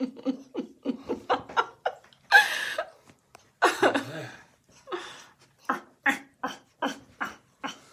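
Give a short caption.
A person laughing in long runs of quick, rhythmic ha-ha pulses.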